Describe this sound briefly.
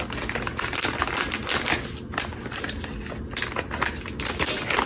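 Plastic wrapper of a pack of collagen dog chew sticks being bitten and tugged by a puppy: quiet, irregular rustling with many small clicks.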